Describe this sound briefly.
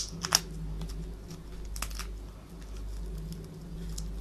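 Shells of boiled prawns crackling and tearing as they are peeled by hand close to the microphone, in irregular clusters of small cracks with a few sharper snaps.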